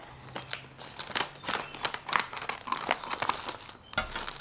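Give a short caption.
Crinkly plastic snack bag being handled and opened.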